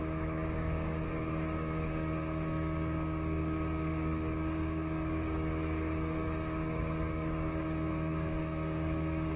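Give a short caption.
Boat engine running steadily under way, an even drone that holds the same pitch throughout.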